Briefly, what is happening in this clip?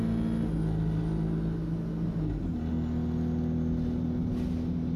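Engine cooling fan of an ADL Enviro 200 single-deck bus running with a steady hoover-like hum over the low rumble of its diesel engine, heard from inside the saloon.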